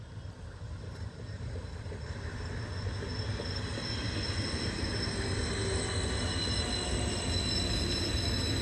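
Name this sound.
train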